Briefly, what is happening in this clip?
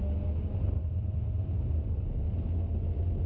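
Spec Miata race car's four-cylinder engine and road noise heard from the onboard camera: a steady drone that holds one pitch, with no shifts or revs.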